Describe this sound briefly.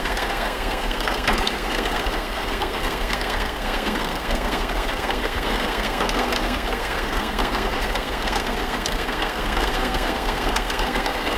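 Steady rain falling, with drops pattering on window glass.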